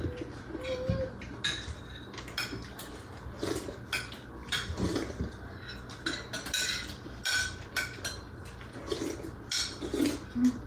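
Spoons and forks clinking and scraping against plates and bowls during a meal, in scattered sharp clicks, the loudest a little past halfway through.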